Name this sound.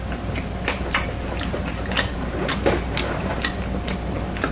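chewing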